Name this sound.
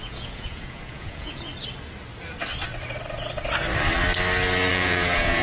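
engine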